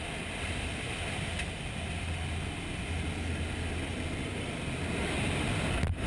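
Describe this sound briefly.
Wind rushing over a helmet camera's microphone together with the drone of a small jump plane's engine.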